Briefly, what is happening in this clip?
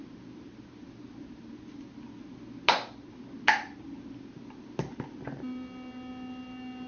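Bathroom sink routine.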